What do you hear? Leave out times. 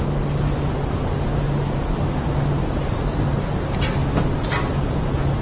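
Forest ambience: a steady, high-pitched chorus of insects such as crickets trilling without a break, over a low, even hum, with a few faint short ticks or chirps here and there.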